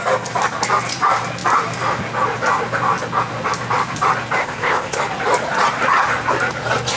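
Dogs panting as they move about, with many short, irregular clicks and scuffles.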